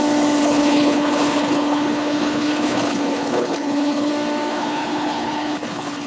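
Small Harbor Freight electric wood chipper running steadily with a motor whine, its blades grinding small moringa branches into chips.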